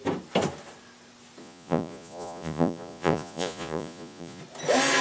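Scattered knocks and taps of wooden cabinet panels being handled and pushed together, then near the end a power drill starts up, driving a screw into the base tray.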